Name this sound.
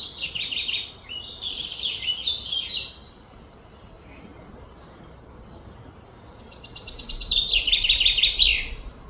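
animal calls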